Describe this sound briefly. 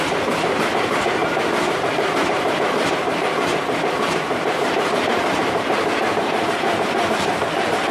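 1929 Fairbanks Morse two-cylinder, 5,000-cubic-inch stationary engine running steadily without load: a fast, even clatter of ticks and knocks.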